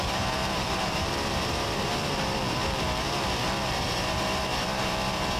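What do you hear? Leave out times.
Sprint car's 410 V8 engine at racing speed, picked up by a microphone on the car itself.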